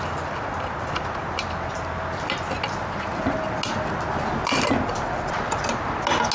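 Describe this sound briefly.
Hand tools and metal parts clinking and knocking during work on an old chainsaw: scattered single taps.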